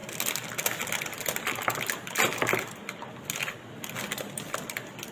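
Parchment baking paper crinkling and crackling as hands pull and fold it around a slab of fudge. The crackling is dense and loudest around the middle, then thins to scattered crackles.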